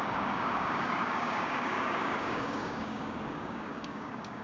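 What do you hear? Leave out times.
Mercedes-Benz Sprinter ambulance driving past, its engine and tyres growing louder.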